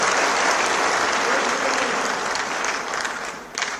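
Audience applauding, a steady patter of many hands that dies away near the end with one last clap.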